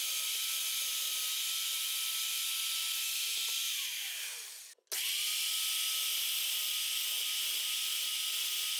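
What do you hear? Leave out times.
Bench drill press running, its motor giving a steady whine with a hiss as it bores holes in plywood.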